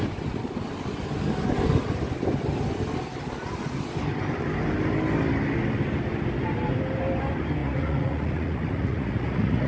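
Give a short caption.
Road traffic passing below on a busy street.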